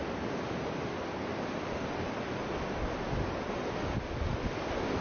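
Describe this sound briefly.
Surf breaking and washing up a sandy beach, a steady rushing hiss, mixed with wind buffeting the camera's microphone.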